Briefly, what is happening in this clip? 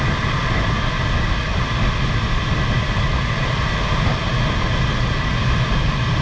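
Steady rush of air around a glider's cockpit and canopy in flight, unchanging throughout, with a few faint steady tones over it and no engine.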